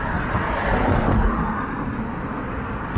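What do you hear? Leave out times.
City street traffic, with cars swelling past several times.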